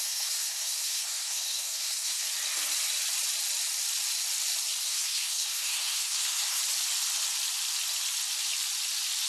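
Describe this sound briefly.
Marinated chicken drumsticks sizzling steadily in hot oil in a frying pan, with a faint knock late on.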